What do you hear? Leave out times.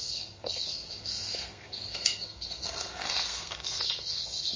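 A few sharp plastic clicks and knocks from a small USB tester and a plug-in adapter being handled.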